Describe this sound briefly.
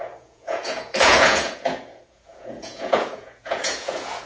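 A giant steel split ring being worked by hand onto a saber-tooth trap drag: irregular metallic clinks and scrapes of ring, drag and chain, with a few short pauses.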